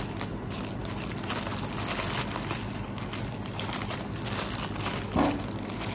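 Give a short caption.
Small clear plastic parts bag crinkling as it is opened and handled, with two sharp knocks.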